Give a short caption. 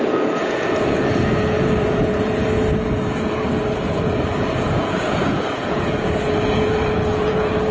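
Airbus A321neo's twin turbofan engines running at taxi power as the airliner rolls past: a steady engine noise with a held whining tone.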